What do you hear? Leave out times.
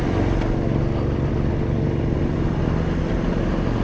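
Triumph Tiger Explorer 1200's three-cylinder engine accelerating through the gears.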